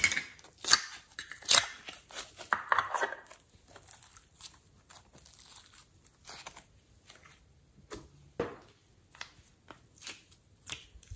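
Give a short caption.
Stiff plastic slime containers and clay moulds being handled: irregular sharp clicks and crackles as lids are worked open and clay is pressed out of the moulds, with a few longer scraping, crinkling stretches.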